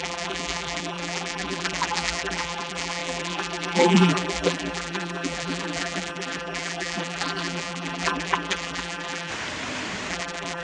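A steady hiss, with a short vocal sound about four seconds in and a few faint clicks.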